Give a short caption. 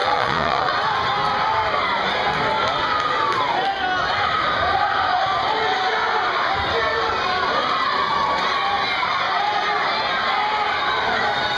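Spectators, many of them children, shouting and cheering continuously, with many voices overlapping without a break.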